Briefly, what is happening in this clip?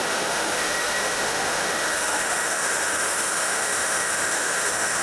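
Hand-held hair dryer running steadily, a rushing airflow with a thin, steady whine.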